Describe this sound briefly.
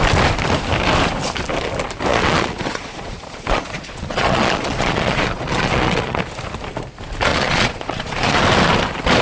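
Green plastic builder's tarpaulin being shaken out and spread on the ground, rustling and crackling in irregular swells, with footsteps on the sheet as it is straightened.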